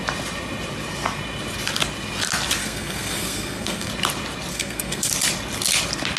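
A dachshund biting and chewing a green plant stalk, giving scattered sharp crunches, with a quick cluster of them a little past the middle.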